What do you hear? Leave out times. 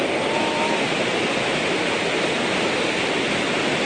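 Iguazu Falls' cascades: a loud, steady rush of falling water.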